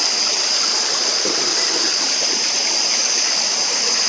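River water rushing steadily over rocks, with a steady high-pitched chorus of night insects over it.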